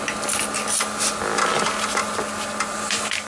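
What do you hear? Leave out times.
Sony MPF920-E 3.5-inch floppy drive reading a boot disk: the head stepper buzzes and clicks in short spells as it seeks, over a steady low hum.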